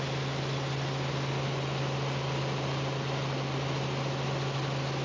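Robinson R44 helicopter in level flight heard from inside the cabin: the steady drone of its six-cylinder Lycoming piston engine and rotors, a constant low hum under a loud even rush of noise.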